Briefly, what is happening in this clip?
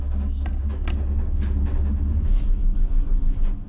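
Steady low rumble inside an enclosed gondola cabin as it rides the cable.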